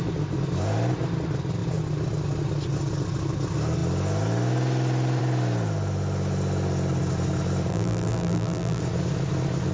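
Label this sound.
tractor engine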